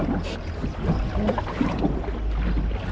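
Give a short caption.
Wind buffeting the microphone and choppy sea water slapping against the hull of an inflatable boat, over a steady low rumble, with scattered small knocks.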